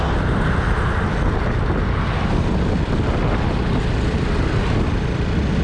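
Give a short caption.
Honda Innova 125's small single-cylinder four-stroke engine running at a steady cruise, with loud, even wind rush on the microphone from riding on the road.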